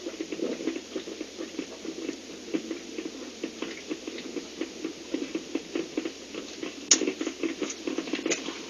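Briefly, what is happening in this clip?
Cheetahs purring steadily, a fast continuous pulsing rumble, while a mother cheetah nurses her week-old cubs.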